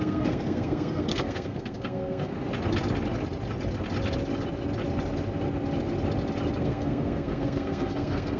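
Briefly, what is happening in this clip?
Cat D5K LGP bulldozer's diesel engine running under load with its steel tracks clanking as it pushes dirt, heard from inside the cab. A whining tone wavers in pitch.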